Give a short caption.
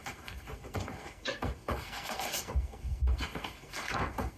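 Pages of a hardcover picture book being turned and patted by a capuchin monkey's hands: faint, irregular paper rustles and page flaps with soft thumps on the book.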